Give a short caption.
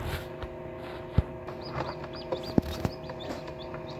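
Newly hatched chicken chicks cheeping in short, high peeps, over the steady hum of the incubator, with a brief rustle and a few light taps.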